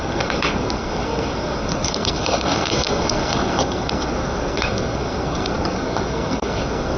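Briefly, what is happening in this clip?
Cat chewing dry cat food.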